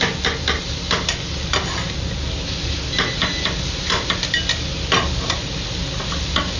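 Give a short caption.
Mushrooms, shaved meat and diced peppers sizzling on a flat-top steel griddle, with a metal spatula chopping and scraping against the plate.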